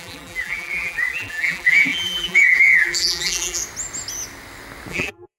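Songbird singing: a run of clear whistled phrases, then a higher twittering burst a little after two and a half seconds in. The sound cuts off suddenly near the end.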